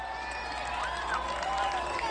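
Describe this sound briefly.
A large outdoor crowd cheering, many voices holding long drawn-out calls over one another and growing louder.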